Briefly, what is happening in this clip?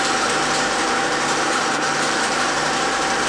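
Film projector running: a loud, steady mechanical whir with a constant whine, unchanging throughout.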